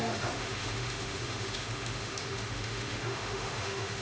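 Spaghetti and vegetables cooking in a steel pan: a faint steady sizzle over a constant low hum.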